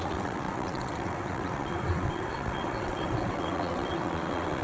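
A small bird repeating a short high chirp a little over twice a second from about two seconds in, over a steady low background rumble.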